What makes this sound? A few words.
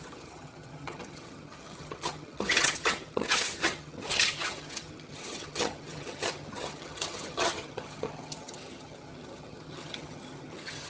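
slime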